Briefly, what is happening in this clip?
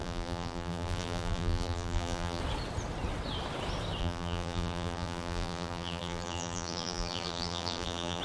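Steady outdoor noise of wind and water on a lake, with a low rumble of wind on the microphone. Small birds chirp now and then.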